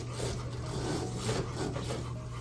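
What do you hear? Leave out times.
Labrador retriever being bathed: wet splashing and rubbing of shampoo into its coat, with occasional sounds from the dog, over a steady low hum.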